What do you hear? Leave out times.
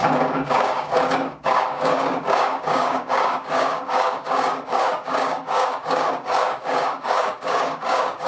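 Old handsaw with badly sharpened, uneven teeth cutting a clamped piece of scrap wood.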